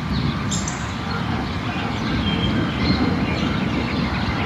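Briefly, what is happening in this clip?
Birds chirping here and there over a steady low outdoor background noise.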